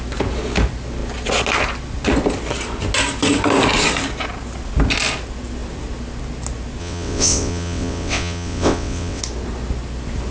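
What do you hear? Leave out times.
Lego plastic pieces clicking and clattering as they are pulled off a built model and set down on a hard tabletop: scattered sharp clicks throughout.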